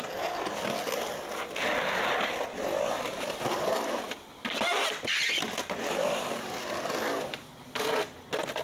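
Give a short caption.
Skateboard wheels rolling and carving on the concrete of a skate bowl, swelling and fading as the rider rides the walls, with sharp clacks. It breaks off abruptly several times between clips.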